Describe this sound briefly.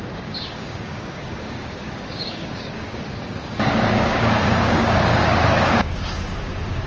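Outdoor ambience: a steady background rumble with a few faint, short, high bird chirps.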